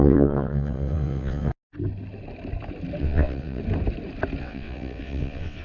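Muffled underwater ambience: a rumbling wash of water with gurgling and a few sharp clicks. It is louder for the first couple of seconds, drops out briefly, then returns quieter.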